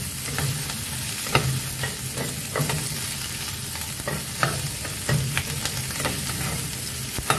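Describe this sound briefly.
Cubes of roast pork sizzling in hot oil in a nonstick frying pan, with a steady hiss. A spatula clacks and scrapes against the pan at irregular moments as it stirs.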